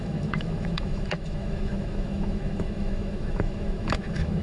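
Steady cabin noise inside a Ryanair Boeing 737-800 as it rolls along the ground after landing, with a low engine hum. Three sharp clicks stand out, the loudest near the end.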